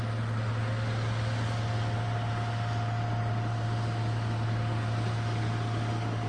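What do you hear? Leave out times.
Tracked M8 High-Speed Tractor driving.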